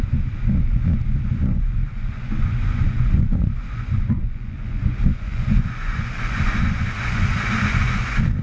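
Mazda RX-8's two-rotor rotary engine driven hard through an autocross slalom, its note rising and falling as the throttle is worked between cones. A band of hiss from air rushing past the car comes in during the faster stretch in the second half and cuts off shortly before the end.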